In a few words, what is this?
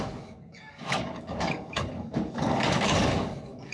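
engine hand crank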